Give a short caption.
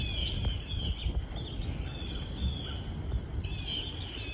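Wild birds calling in winter woods.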